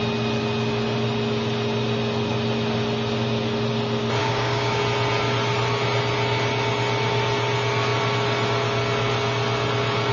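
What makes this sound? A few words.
planer moulder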